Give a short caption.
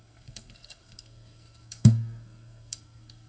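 Hasselblad 2000FC's mirror and titanium focal-plane shutter firing in a mirror lock-up test: five sharp mechanical clacks, one with a heavier thud, with faint small clicks between them. The repaired, formerly jammed shutter is working.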